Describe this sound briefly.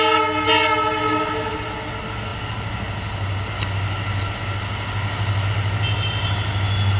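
WDP4 diesel locomotive accelerating a passenger train away.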